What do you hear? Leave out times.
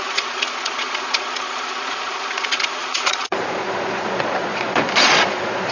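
Plastic dashboard trim bezels of a pickup truck being handled and snapped back into place: a long run of quick clicks, taps and rattles of plastic parts and clips. Later come a few longer rasping sounds as the trim is worked and screwed down.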